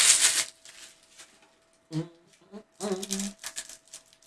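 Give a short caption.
A person coughing.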